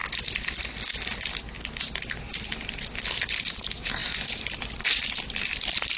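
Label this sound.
packaging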